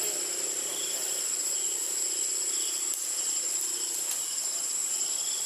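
Insects calling steadily in forest: a constant high whine with a fast pulsing chirr over it. A single sharp click a little past halfway, and a faint low hum that fades out near the end.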